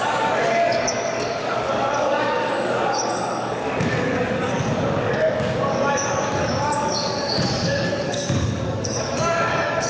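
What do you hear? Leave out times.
Basketball dribbling on a hardwood gym floor, with short high sneaker squeaks and players' shouts, all echoing in a large hall.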